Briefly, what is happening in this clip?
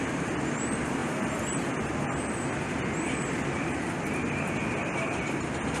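Steady low hum of distant road traffic.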